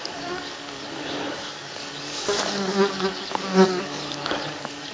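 A flying insect buzzing close by with a steady, faint hum that grows louder twice around the middle, as if it passes near.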